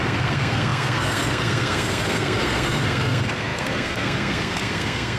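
Road traffic noise from a nearby street: a steady wash of passing cars and motorbikes, with a low engine drone that eases off about three and a half seconds in. A few faint clicks come near the end.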